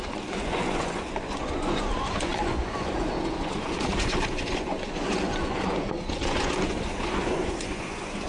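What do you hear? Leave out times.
Luna X2 electric mountain bike riding a dirt trail: tyres rolling over rough ground with wind buffeting the microphone, broken by frequent sharp clicks and knocks from the bike and the stones it hits.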